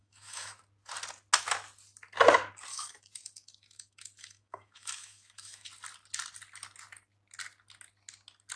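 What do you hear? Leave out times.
Plastic snack packet crinkling and rustling as hands grip and pull at it, in irregular bursts.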